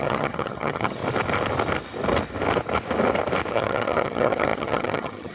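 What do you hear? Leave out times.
Wind rushing over the microphone of a moving vehicle, mixed with the running of motorcycles and cars in street traffic.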